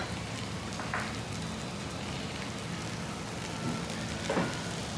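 Steady sizzling hiss of frozen pork belly slices on a grill tray over a tabletop gas burner, with a few sharp clinks of glassware and metal dishes.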